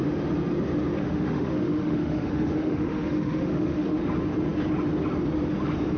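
Steady whir with a hum from the fans of a 200 W mould-repair laser welding machine and its dust collection unit running, with a few faint ticks about two-thirds of the way through.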